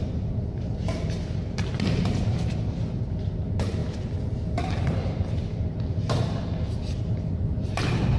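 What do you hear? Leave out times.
Badminton rackets striking a shuttlecock back and forth in a rally.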